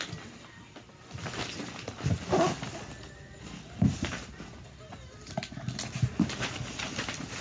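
Cardboard box being lifted, turned and shifted among wrapping paper: scattered bumps and paper rustles, with one sharp thump about four seconds in.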